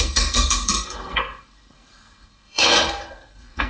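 Plastic cling film crinkling as it is pressed down into a glass dish. About three seconds in comes a sharp clatter of kitchenware that rings briefly, then a lighter knock near the end.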